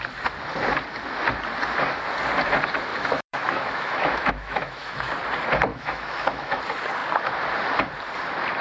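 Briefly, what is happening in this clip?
Water rushing and splashing along the hull of a Contender sailing dinghy under way through chop, with spray hitting close to the microphone: a dense rush broken by frequent splashes.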